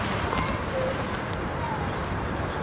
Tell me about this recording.
dragging a long, twisted, found on a nearby construction site steel tape on the paved road. suddenly a young cat ran out from the site interested in the moving tape, chasing it and meowing.